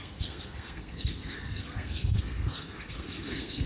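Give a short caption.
Black drongos at the nest calling with high chirps.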